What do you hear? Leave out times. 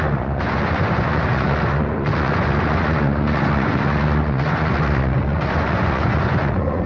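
Aircraft cannon and machine-gun fire in long rapid bursts over a steady low engine drone, as strike aircraft strafe shipping.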